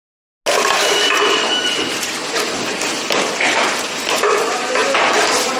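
Irregular clicks and clinks of small metal and plastic parts as a bobbin is fitted onto the spindle of an HF-5808 coil-winding machine, over a steady workshop noise. The sound starts abruptly under a second in.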